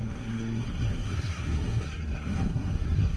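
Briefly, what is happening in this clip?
Fiat Cinquecento rally car's engine running hard on a special stage.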